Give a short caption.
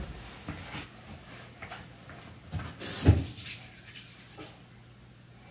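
Knocks, clatter and rubbing from hands-on work on an opened clothes dryer's sheet-metal cabinet.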